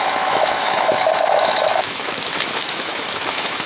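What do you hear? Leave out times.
Steady rain falling, a continuous hiss with scattered drop ticks.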